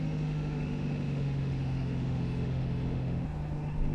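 Geo Tracker's engine running steadily under load while towing a camper trailer. Its note drops slightly about a second in and steps back up near the end, where a louder low rumble joins.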